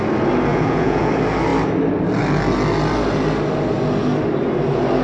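Monster truck engines running loud and steady, their note holding without a break.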